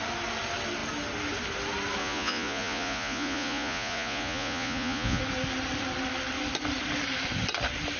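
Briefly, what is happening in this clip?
Pork rib pieces sizzling in a wok with a steady frying hiss, stirred with a metal spatula that scrapes and clicks against the pan again and again.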